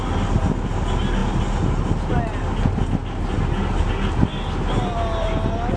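Steady engine and wind noise from a moving fishing boat, with water rushing past the hull and wind buffeting the microphone in irregular low thumps.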